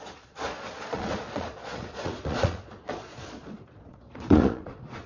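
Cardboard shoe box being handled: about three seconds of rustling and scraping as the shoe and lid go back in, then a single sharp thump as a box is set down.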